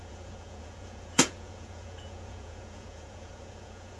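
A single sharp click about one and a half seconds in, over a steady low hum.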